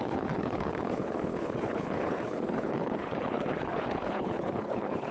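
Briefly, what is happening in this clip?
Go-kart engine heard from the driver's helmet, its pitch repeatedly rising and falling as the kart accelerates out of corners and lifts off into them. On the faster stretches a loud rush of wind on the microphone covers it.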